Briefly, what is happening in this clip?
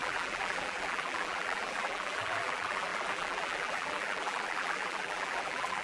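A large audience applauding, a dense, even clapping that holds steady throughout.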